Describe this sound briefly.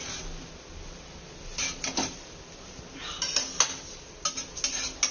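Egg chicken fried rice being stirred in a pan to mix in soy sauce and vinegar: a utensil makes irregular scrapes and clinks against the pan, with a faint sizzle underneath.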